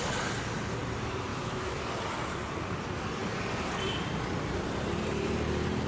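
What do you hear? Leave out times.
Street traffic: motor vehicles passing on the road, a steady wash of engine and tyre noise that swells as each one goes by.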